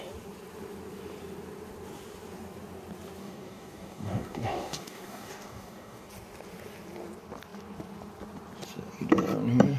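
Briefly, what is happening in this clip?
Honey bee colony humming steadily in an opened brood box, with a few louder buzzes close by that fall in pitch.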